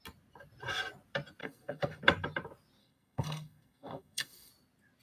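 Clicks, taps and rustles of wire leads being handled and pushed into the terminals of an LED strip on a tabletop. A busy run of sharp clicks comes first, then two short scraping rustles near the end.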